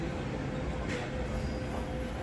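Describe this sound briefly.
MTR M-Train electric multiple unit running along the platform behind the platform screen doors: a steady rumble of the train in motion, with a faint steady whine held through most of it.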